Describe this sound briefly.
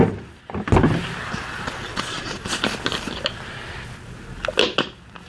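Plastic barber product bottles being picked up, handled and set down on a wooden counter: scattered knocks and clatter.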